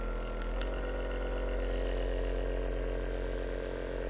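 ADDSFIT deep tissue massage gun running at a high speed setting: its percussive motor makes a steady mechanical hum. A faint click a little under a second in comes with a slight step in the pitch.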